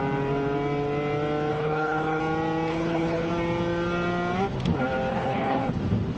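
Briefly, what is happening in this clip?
BMW Z4 M Coupé's S54B32 3.2-litre straight-six heard from inside the cabin at full throttle.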